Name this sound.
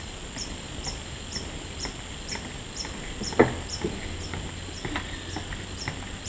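insect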